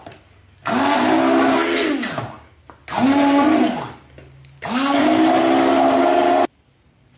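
Electric stick blender run in three bursts in a stainless steel pot, pureeing soft cooked slices in water. The motor whirs up in pitch at the start of each burst, winds down after the first two, and cuts off sharply after the third.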